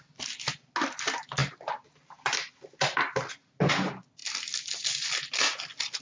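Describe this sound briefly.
Plastic wrapping and foil card packs being torn open and crinkled by hand, in an uneven run of crackles and rips.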